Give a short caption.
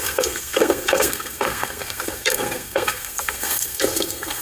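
Wooden spoon stirring dried pasilla and New Mexico chiles in a large aluminum pot, with irregular scrapes and knocks against the pot and a light sizzle as the chiles brown in a little oil.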